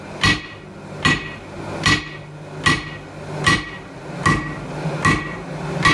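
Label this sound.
hammer on anvil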